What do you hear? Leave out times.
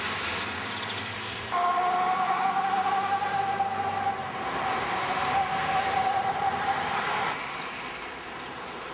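Road vehicle noise with an engine hum.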